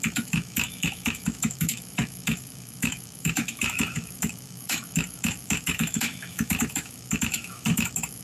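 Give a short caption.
Typing on a computer keyboard: quick runs of key clicks with short pauses between them.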